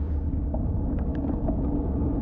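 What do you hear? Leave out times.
Steady low rumble of wind buffeting a GoPro Hero 5 Session's microphone on a moving road bicycle.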